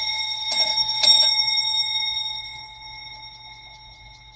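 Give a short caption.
Hermle brass ship's bell clock striking ship's bells as its hands are advanced. It gives four series of bright bell strikes.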